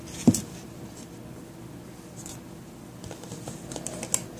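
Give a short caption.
Plastic foil blind-bag packets crinkling as they are handled and turned over in the hands. A few scattered taps and clicks come first.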